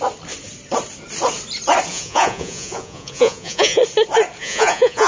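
Goat hooves knocking on the wooden slat floor and ramp of a goat house, sharp irregular knocks, with a quick run of short, high animal calls in the second half.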